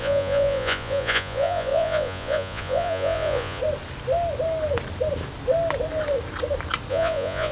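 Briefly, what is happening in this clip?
Cat chewing a mouse, with sharp irregular crunches and clicks of bone.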